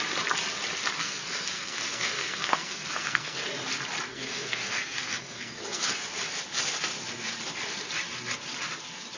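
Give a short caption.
Hand squishing and mixing a wet gram-flour batter of chopped spinach, potato and onion in a glass bowl.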